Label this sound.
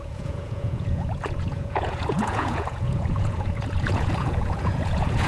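fish splash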